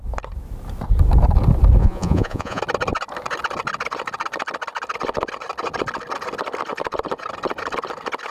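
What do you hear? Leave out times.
Inline skate wheels rolling and rattling over a rough, stony road surface, with wind on the microphone.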